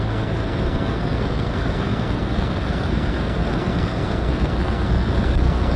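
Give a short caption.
Motorcycle riding at road speed on a wet road: steady rush of wind and road noise with the engine's drone underneath.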